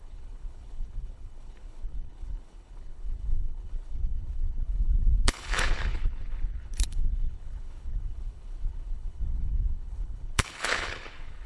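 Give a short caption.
Ruger Wrangler .22 LR single-action revolver firing Blazer rimfire rounds.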